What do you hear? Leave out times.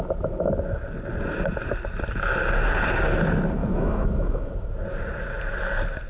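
Muffled underwater water noise picked up by a camera submerged in a pond, a murky, rumbling wash with a few sharp knocks from the housing being handled or bumping against stems.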